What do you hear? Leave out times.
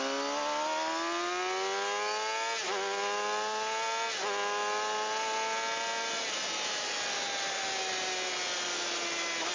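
Suzuki GSX-R750 inline-four with a Yoshimura R-11 slip-on exhaust, heard onboard at racing speed. It revs up hard with two quick upshifts, winds down through a long slowdown, pulls hard again.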